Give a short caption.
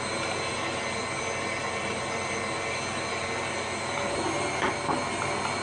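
KitchenAid stand mixer running its metal food grinder attachment at speed 4, grinding raw chicken hearts with a steady motor and gear whine. About ten sharp clicks and knocks are scattered through it.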